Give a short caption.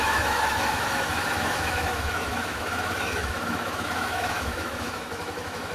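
Yamaha Gladiator's single-cylinder four-stroke motorcycle engine idling steadily, slowly settling and getting a little quieter. The valve clearance has just been readjusted, and the owner judges the engine good to go.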